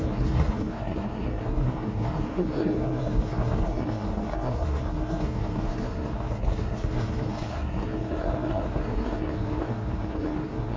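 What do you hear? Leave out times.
Mercedes-Benz O405N1 city bus under way, heard from inside the passenger cabin: the engine and drivetrain run with a steady low rumble and a whine whose pitch shifts a few times, with light rattles throughout.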